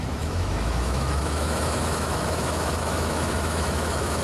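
Heavy diesel machinery running steadily with a deep, even hum: a tractor powering a transit mixer drum beside a truck-mounted concrete pump, a little louder about a second in.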